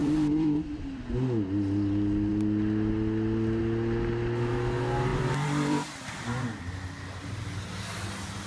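Hyundai EON with an aftermarket exhaust system, accelerating hard. The exhaust note dips and recovers about one and a half seconds in, then climbs steadily in pitch before cutting off about six seconds in.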